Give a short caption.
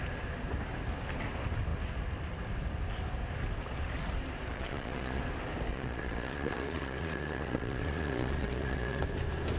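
Racing jet skis running flat out, a steady engine whine over a low rumble and water spray, with wind buffeting the microphone.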